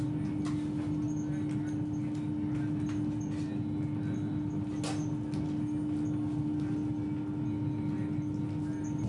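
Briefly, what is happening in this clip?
A steady machine hum with a strong low tone, running at an even level in a working bakery.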